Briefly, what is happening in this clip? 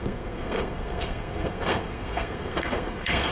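Cats scuffling in a fabric-covered wire dog crate: scattered rustles and scratches of paws on the bedding and crate.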